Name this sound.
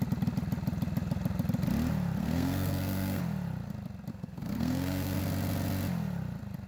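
small engine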